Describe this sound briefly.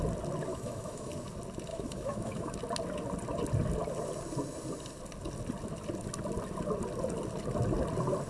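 A scuba diver's breathing heard through an underwater camera housing: a continuous low rumbling churn of exhaled bubbles.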